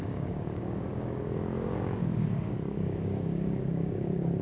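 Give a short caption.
City street traffic.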